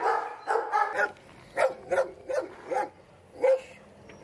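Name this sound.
dog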